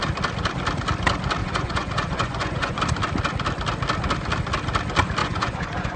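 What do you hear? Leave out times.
Vintage single-cylinder stationary engines running with a steady, rapid mechanical beat.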